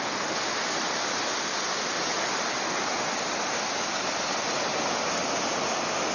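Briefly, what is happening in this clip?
River in flood rushing through a washed-out road bridge, the water churning as white-water rapids over the broken asphalt and road bed. A loud, steady rush of water with no let-up.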